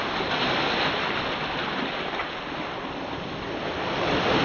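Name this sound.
ocean waves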